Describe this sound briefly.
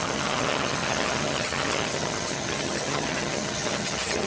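Vehicle engine and wet-road tyre noise heard from inside the cab while driving: a steady drone with a faint steady whine.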